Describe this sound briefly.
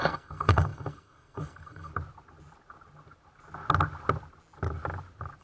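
Kayak being paddled: irregular bunches of paddle strokes splashing in the water.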